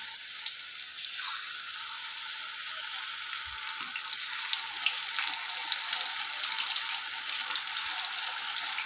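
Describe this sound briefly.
Fish pieces in gram-flour batter deep-frying in hot oil in a kadai: a steady sizzle, with a few light knocks now and then.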